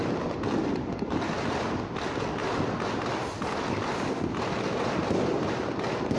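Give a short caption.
Loud, unbroken crackling and popping of many firecrackers and fireworks going off at once, dense and without pause.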